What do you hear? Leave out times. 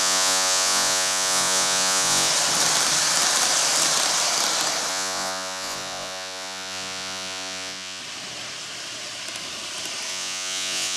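N-gauge model trains running on track: a steady, rain-like hiss and rattle of small wheels on the rails.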